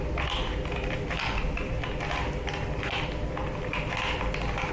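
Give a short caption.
Plastic clicking of a 3x3 Rubik's cube's layers being turned by hand.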